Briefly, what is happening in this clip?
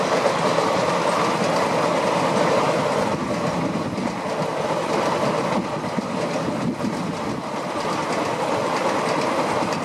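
Diesel-hauled passenger train passing.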